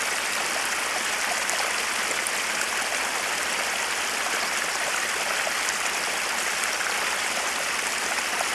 Waterfall flowing down the Winter mountains, White Sea, Russia - Waterfall flowing down the Winter mountains.
Waterfall flowing down the Winter mountains.
Водопад стекающий с Зимних гор.